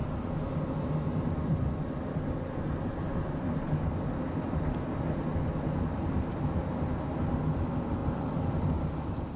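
Steady low road and engine rumble heard from inside a moving car, dropping away just before the end.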